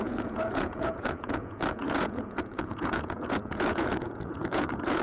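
Mountain bike rattling down a rough dirt trail: a run of sharp, irregular knocks and clatter from the bike over ruts and roots, over the rumble of tyres on dirt and wind on the microphone.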